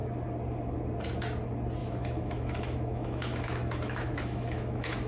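Crinkling and rustling of a prosciutto package's plastic and paper interleaf sheets as slices are peeled apart by hand, in short scattered crackles that are loudest near the end, over a steady low hum.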